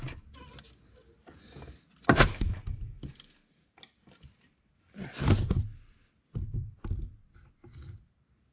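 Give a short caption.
Irregular metal clanks, rattles and thunks of a floor jack and jack stand being handled and set under a car as it is raised.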